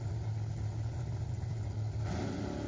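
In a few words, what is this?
race car engine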